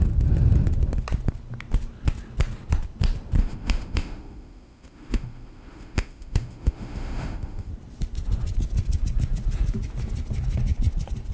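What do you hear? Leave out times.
Close-miked hand sounds.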